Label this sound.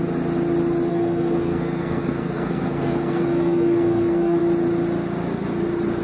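small engine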